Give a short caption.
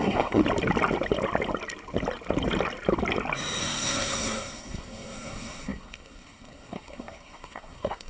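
Scuba breathing underwater: a long stretch of bubbling and crackling as exhaled air streams out of a regulator.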